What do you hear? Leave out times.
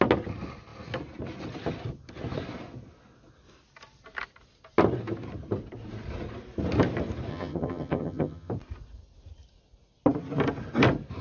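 Thin oak flooring strips knocking and clattering against each other as they are handled and laid onto a stack, in four separate bouts of clatter with short pauses between.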